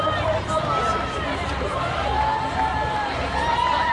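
Crowd of race runners and spectators, many voices overlapping in chatter and calls, over the footfalls of a large field of runners on the road.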